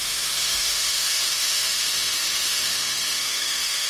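Blended red chile and corn-flour sauce poured from a blender jar into a pot of onions frying in hot oil, hissing and sizzling steadily as the liquid hits the oil.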